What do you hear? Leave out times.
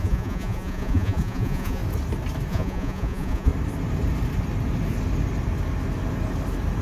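Volvo lorry's diesel engine running as the truck drives slowly over site ground, heard from inside the cab as a steady low rumble.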